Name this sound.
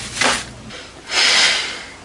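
traffic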